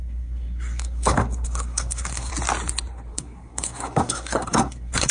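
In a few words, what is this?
plastic wrapper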